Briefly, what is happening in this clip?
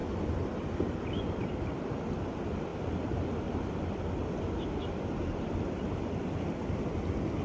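Shallow river water rushing steadily over rocky riffles close to the microphone.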